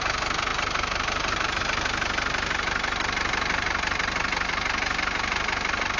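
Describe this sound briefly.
Mercedes-Benz W123 240D's 2.4-litre four-cylinder OM616 diesel idling steadily, heard close up over the open engine bay.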